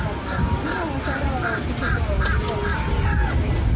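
Birds calling: a rapid run of short, crow-like calls, about three a second, that stops a little before the end, with other gliding bird whistles beneath, over the low rumble of people walking.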